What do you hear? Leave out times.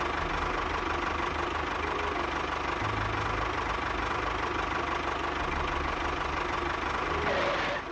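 An engine running steadily with a low, fast chugging beat.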